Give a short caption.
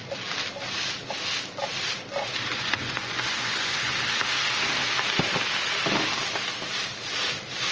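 Chopped cabbage sizzling as it is stir-fried in a frying pan.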